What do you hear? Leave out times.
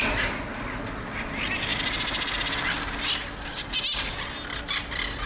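A flock of parrots squawking, many birds calling over one another in clusters with thinner stretches between, over a steady low background rumble.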